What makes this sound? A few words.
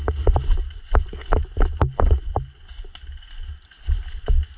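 footsteps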